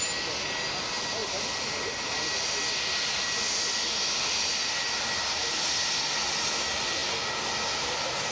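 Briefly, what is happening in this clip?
Rolls-Royce Trent XWB engines of a taxiing Airbus A350 running at low thrust: a steady jet whine with a thin high tone held throughout.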